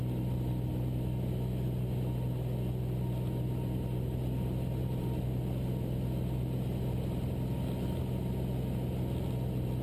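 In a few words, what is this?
aircraft engine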